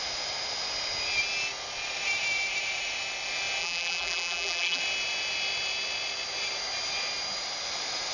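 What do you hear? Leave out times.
Rockwell Speedmatic hand router running at speed with a steady high whine while a round-point bit cuts letters freehand into a white oak beam.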